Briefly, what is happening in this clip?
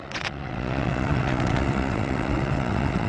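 Engines running steadily with a low drone.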